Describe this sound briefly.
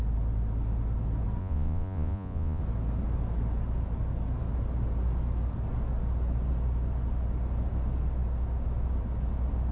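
MAN truck driving at speed.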